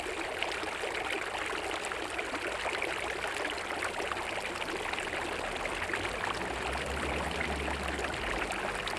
Orléans, fontaine Belmondo
Fontaine femme nue sculptée par lartiste Belmondo, Rue Royale, Orléans (45 - France)
Orléans, France, 16 May 2011